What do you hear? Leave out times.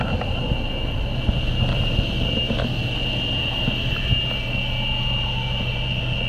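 Helicopter in flight heard from inside the cabin with the side door open.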